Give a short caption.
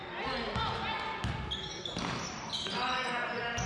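A basketball bouncing on a hardwood gym floor with irregular thuds, under shouting voices of players, coaches and spectators that echo around the gym.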